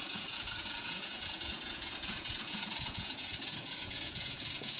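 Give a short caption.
Garden-railway model trains running on the track.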